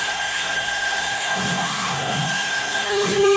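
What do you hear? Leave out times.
Air-cooled CNC router spindle running steadily with a whine while a V-bit engraves an oak board.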